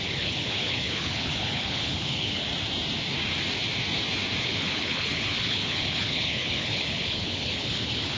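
Waterfall's rushing water, a loud steady noise.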